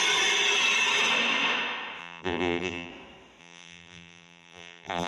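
A corded power tool runs with a steady whirr, then winds down and stops about one and a half seconds in. Two sharp knocks follow, about two and a half seconds apart, the second the loudest.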